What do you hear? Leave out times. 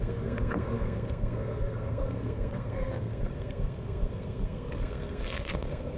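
Honeybees buzzing steadily around an open hive.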